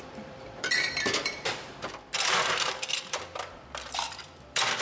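Stainless steel cocktail shaker tins and a metal jigger clinking together, with two short bursts of clattering as the contents are tipped from one tin into the other, readying the drink for shaking.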